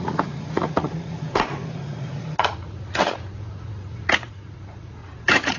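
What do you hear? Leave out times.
Small steel parts of a hammer drill's tool holder clinking and clicking as they are taken apart by hand with circlip pliers, including a retaining ring and a spring.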